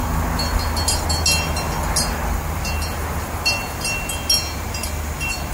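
Soft chimes tinkling in irregular strikes, each ringing briefly, over a low steady hum.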